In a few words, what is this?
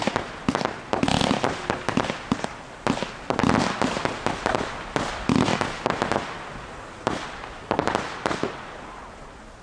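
fireworks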